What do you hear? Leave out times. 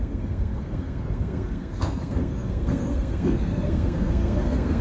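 ČKD ChME3T shunting diesel locomotive, with its six-cylinder diesel engine, running past.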